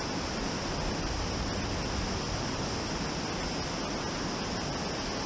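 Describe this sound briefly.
Mountain waterfall pouring over rocks into a creek: a steady, dense rush of falling and splashing water.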